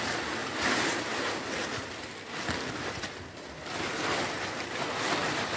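Black plastic sheeting rustling and crinkling as it is grabbed, pulled and spread by hand, with a short lull about three and a half seconds in.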